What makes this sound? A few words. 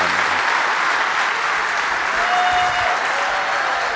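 applause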